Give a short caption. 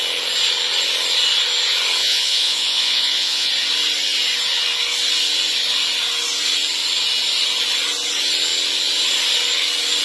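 Electric sheep shears running steadily with a high whine as they cut through the fleece.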